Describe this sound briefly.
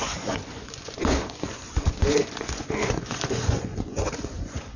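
A cardboard shipping box being opened by hand: packing tape tearing and cardboard and its contents crinkling and rustling, broken by sharp knocks and clicks.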